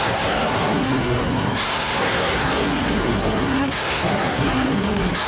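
Car engine revved hard again and again, its pitch climbing and then dropping off about every two seconds, over loud hissing noise.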